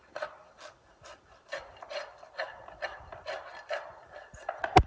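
Farrier's hoof rasp filing a horse's hoof wall in steady strokes, about two a second, taking off the excess hoof over a freshly nailed shoe. A single sharp knock near the end.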